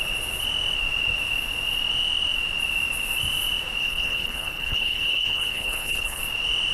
Gabrovtsi, Veliko Tarnovo, Bulgarien - Nature Night Concert
Cigales (and other insects?) in the village of Gabrovtsi.